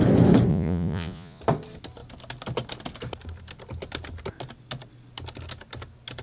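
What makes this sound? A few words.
keyboard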